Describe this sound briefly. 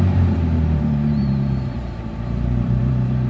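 McLaren supercar's twin-turbo V8 at low revs as the car creeps forward.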